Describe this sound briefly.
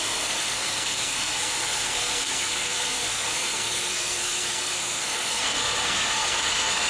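Band sawmill running steadily as its blade rips lengthwise through a teak beam.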